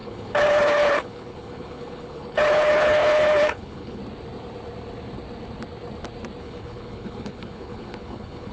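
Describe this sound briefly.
Steady engine and propeller drone of a single-engine Beechcraft Sundowner heard inside the cabin on final and in the landing flare.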